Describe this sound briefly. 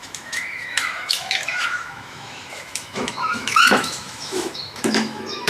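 Two eggs cracked on a wooden worktop and pulled open over a food processor bowl: a series of sharp taps and knocks of shell on wood, spread out with pauses between.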